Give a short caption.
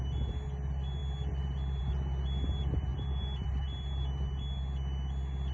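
Skyjack SJ46JRT articulating boom lift's engine running steadily while the boom is operated, with its motion alarm beeping in a regular, high-pitched on-off pattern.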